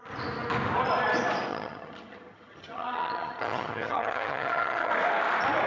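Basketball bouncing on a hardwood gym floor amid players' voices, echoing in a large hall.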